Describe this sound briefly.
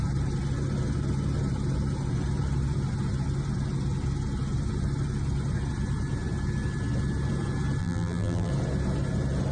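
Cockpit noise of an Airbus AS350 Écureuil helicopter in flight: the steady drone of its single turboshaft engine, main rotor and transmission, with a strong low hum running evenly throughout.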